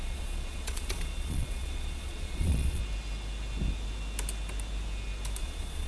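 Computer keyboard and mouse clicks: a few quick keystrokes in small clusters, about half a second in and again later, as a value is typed in. Under them runs a steady electrical hum with a faint high whine, and there are three soft low thumps near the middle.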